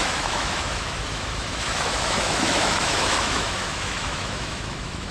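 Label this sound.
ocean waves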